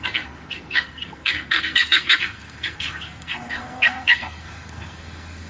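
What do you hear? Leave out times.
A flock of helmeted guineafowl calling.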